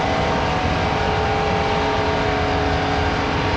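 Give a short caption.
Steady machine noise: a constant rush with several whining tones that drift slowly up and down in pitch.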